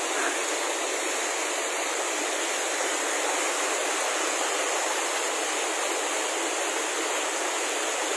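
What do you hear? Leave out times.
River water rushing over rocks in rapids: a steady, unbroken rush of churning white water.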